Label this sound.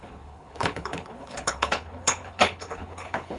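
TV mount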